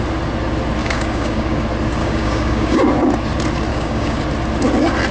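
Steady hum of a window air conditioner, with brief rustles and knocks of a fabric tote bag being handled about two and a half seconds in and again near the end.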